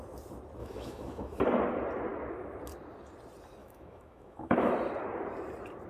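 Fireworks going off: two loud booms about three seconds apart, each rolling away in a long fading echo, while the echo of an earlier bang dies out at the start.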